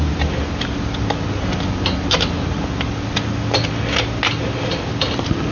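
Pocketknife blade cutting small chips from a linden twig while whittling: faint, irregular clicks and snicks of the blade in the wood, with a few sharper ones in the middle.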